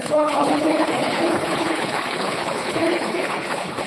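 Audience applauding: a dense, steady clapping that starts abruptly and stays loud throughout, with a few faint voices under it.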